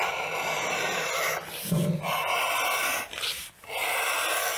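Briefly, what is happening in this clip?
Wooden strap cutter's blade being pulled through thick Hermann Oak vegetable-tanned leather, a dry rasping cut in three long strokes.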